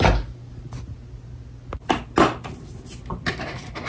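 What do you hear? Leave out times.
Metal parts of a Heihox travel hand coffee grinder being handled.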